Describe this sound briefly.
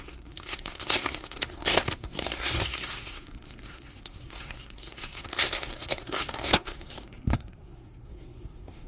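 Foil trading-card pack wrappers crinkling and tearing open in irregular bursts as stacks of cards are handled.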